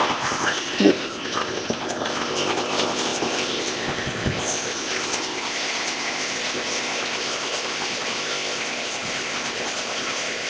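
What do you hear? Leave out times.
A steady rush of running water.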